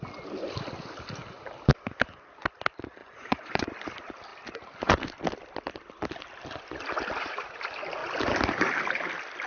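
River water rushing around a Sevylor Wabash inflatable kayak paddled through rapids, with paddle splashes and many sharp knocks. The rush of water swells for a few seconds past the middle.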